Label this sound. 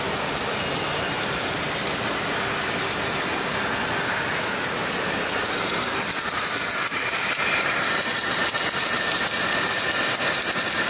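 welding arc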